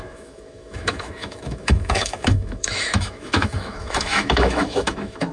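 Scattered clicks, knocks and rustling of a power cord and plug being handled and pushed into a socket, with a few sharper knocks, the loudest about two seconds in and again later on.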